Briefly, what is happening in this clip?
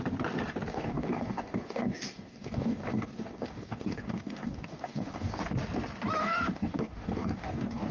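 Goats feeding from plastic feed pans: irregular knocks and clatter of muzzles and feed against the pans and shuffling hooves.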